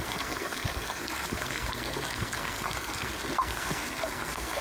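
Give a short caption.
Small forest stream running with an even, low watery rush.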